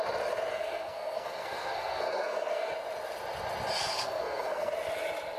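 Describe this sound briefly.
Radio-controlled model Volvo wheel loader running with a steady mechanical hum from its drive and hydraulics. Its steel bucket scrapes and clatters against rock and gravel, with scattered knocks.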